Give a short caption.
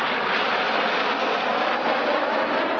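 Jet noise from a formation of BAE Hawk T1 trainers with their Adour turbofans flying past overhead, a steady rushing sound that holds at one level throughout.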